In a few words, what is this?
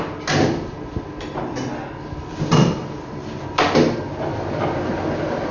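bakery machine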